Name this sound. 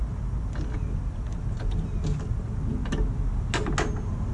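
handling noise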